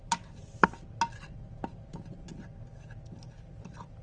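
Metal spoon clinking against a bowl while stirring dry gram flour and spices: four sharp clinks in the first two seconds, then a few fainter ticks.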